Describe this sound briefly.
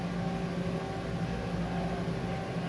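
Steady hum of a powered-up CNC machining centre and its shop, holding several steady tones.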